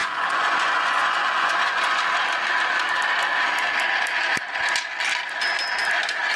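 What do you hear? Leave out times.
Several marbles rolling and rattling down a plastic marble run: a continuous rolling rumble as they circle the plastic funnel bowls, dotted with many sharp clicks and clacks as they drop and strike the plastic pieces.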